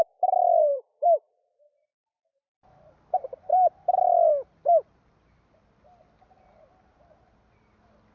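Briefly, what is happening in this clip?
Spotted dove cooing.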